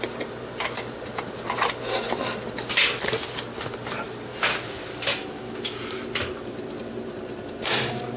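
Irregular metallic clicks and small knocks as a guitar-cable jack plug is handled and pushed into the crystal radio's socket, then one sharp, louder click about seven and a half seconds in as a toggle switch on a Marshall JMP 2203 guitar amp head is flipped to power it up.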